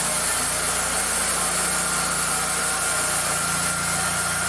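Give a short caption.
Wood-Mizer sawmill and edger engines running steadily.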